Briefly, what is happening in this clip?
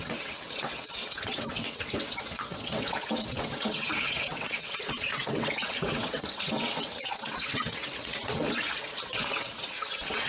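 Kitchen tap running into a stainless-steel sink while raw beef chunks are rinsed by hand.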